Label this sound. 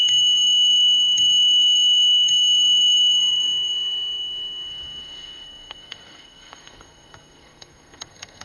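clock bell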